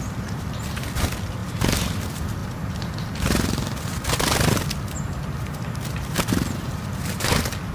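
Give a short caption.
Small tits pecking and scrabbling in a pile of sunflower seeds on snow close to the microphone and flitting in and out.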